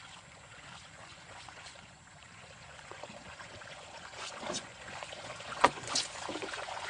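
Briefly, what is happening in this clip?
Topwater fishing lure being pulled across a pond's surface, splashing and gurgling in short irregular bursts.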